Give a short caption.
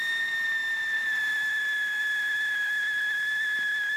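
Whistling ground fountain firework spraying sparks.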